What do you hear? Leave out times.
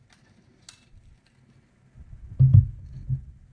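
Small clicks and taps of a compact mirrorless camera being handled.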